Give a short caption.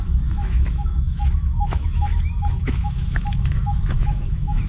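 Birds singing outdoors.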